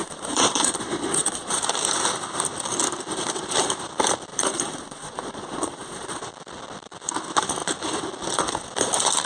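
Bobbin lace bobbins clicking softly against each other, with light rustling of threads, as they are lifted, crossed and twisted on the lace pillow. The clicks come irregularly, in small clusters.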